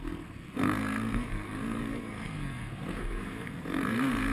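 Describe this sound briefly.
Motocross bike engine heard on board, revving up and falling back over and over as the rider accelerates, shifts and backs off around the track, with several louder surges.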